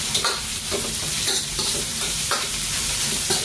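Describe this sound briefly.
Sliced mushrooms and onions sizzling in hot oil in a wok, stir-fried with a metal spatula that scrapes and clinks against the pan at irregular moments.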